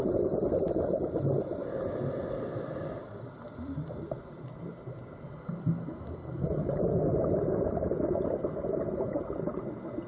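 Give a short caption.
Scuba diver breathing through a regulator underwater.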